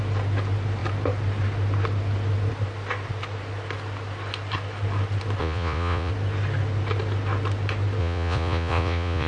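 Scissors snipping through the packing tape and cardboard of a small parcel: a scatter of irregular sharp clicks and snips, the strongest about a second in, over a steady low hum.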